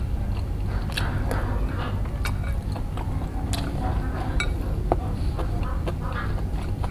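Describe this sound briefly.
Eating sounds: chewing, with sharp clicks of a metal spoon and fork against ceramic bowls.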